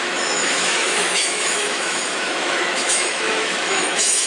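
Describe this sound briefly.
Freight cars of a mixed manifest train (coil cars, boxcars and tank cars) rolling past: loud, steady clatter of steel wheels on the rail with knocks at the joints and high-pitched wheel squeal.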